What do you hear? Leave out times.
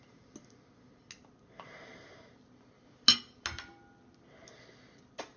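Metal spoon clinking against a plate as food is scooped up.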